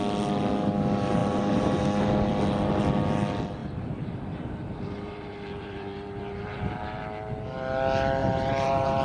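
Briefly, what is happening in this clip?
Zenoah 80cc two-stroke twin petrol engine of a 1/5 scale radio-controlled Douglas Dauntless model plane in flight. Its steady propeller-driven note rises and falls in pitch and loudness several times as it flies.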